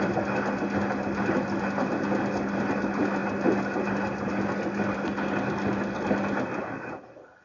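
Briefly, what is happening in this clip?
The empty drum of a Daewoo DWD-FT1013 washing machine spinning, a steady mechanical rattle and whir with a hum underneath.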